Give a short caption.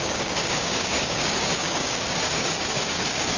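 Torrential rain pouring down and splashing on brick paving and puddles, a loud, steady, unbroken hiss.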